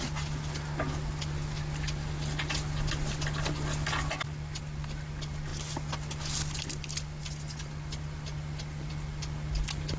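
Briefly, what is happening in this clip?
Metal parts and fittings clinking and tapping as an air compressor is reassembled by hand, over a steady low hum.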